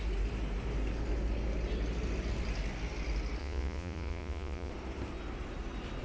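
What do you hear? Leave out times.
Steady low rumble of road traffic, with a few faint clicks from handling.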